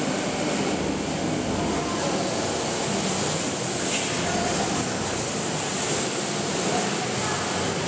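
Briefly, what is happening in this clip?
Machinery of a corn-curl puffed-snack production line running: a steady, dense mechanical din from the conveyors and multi-layer belt oven, with a thin steady high whine over it.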